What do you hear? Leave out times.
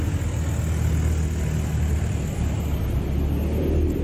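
Motor vehicle engines running in nearby road traffic, a steady low hum throughout.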